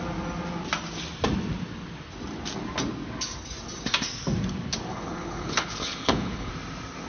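CNC wire bending machine running: a string of irregular sharp mechanical clacks and knocks, about a dozen, over a low steady hum.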